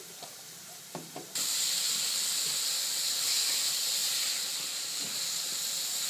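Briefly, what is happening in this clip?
Strips of beef liver frying in very hot oil in an aluminium frying pan while being stirred.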